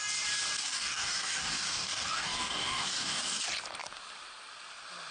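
Inflatable tube on a water slide, rushing down the flume in a loud, steady wash of running water, with a short high squeal partway through. About three and a half seconds in it splashes into the pool and the sound drops to a quieter, muffled wash.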